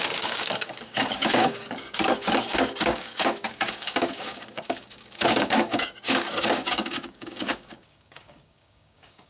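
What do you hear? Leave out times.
Thin metal spatula scraping under cookies on a metal baking sheet.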